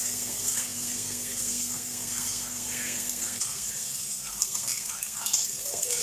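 Cooked rice sizzling faintly and steadily in oil in a nonstick frying pan, crisping on the bottom into scorched rice. A low steady hum cuts off about halfway through.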